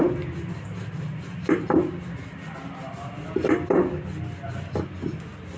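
Rolling pin rolling out dough, with sharp wooden-sounding clacks about every two seconds, twice as quick pairs, as the pin knocks against the rolling surface.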